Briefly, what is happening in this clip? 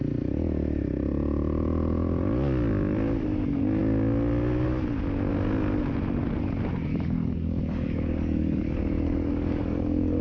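Honda CRF250L dual-sport motorcycle's single-cylinder four-stroke engine running as it is ridden.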